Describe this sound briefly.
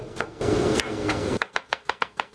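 Kitchen knife chopping vegetables on a wooden cutting board.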